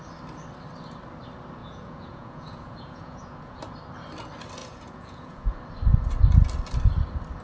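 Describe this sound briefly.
Thin bamboo strips clicking and rustling against each other as they are woven over and under by hand into the base of a fish creel. A few dull low thumps come in clusters.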